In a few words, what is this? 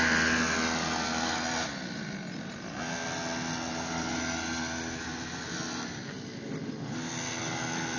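quad bike engine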